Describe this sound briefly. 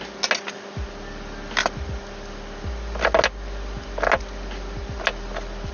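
Metal keyfob hardware (key rings and clamp ends) clinking and jangling in the hands. Irregular sharp clicks come as pliers crimp the clamps.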